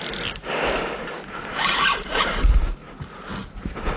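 Rustling and handling noise from an angler moving and working a fishing rod in the dark while fighting a hooked catfish that is stuck fast. Scattered clicks run through it, with a short low thump about two and a half seconds in.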